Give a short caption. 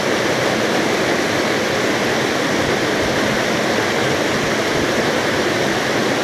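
Shallow river rapids rushing over rocks: a steady rush of white water.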